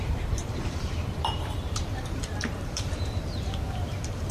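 Scattered light clinks and taps of stainless-steel plates and bowls during a meal, the sharpest about one and a half seconds in, over a steady low rumble.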